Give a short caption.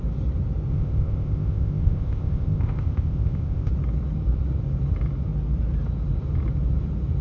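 Steady low rumble inside the cabin of a British Airways Airbus A319 taxiing: engine and airframe noise while the airliner rolls along the taxiway. A few faint brief knocks or voices sound through it now and then.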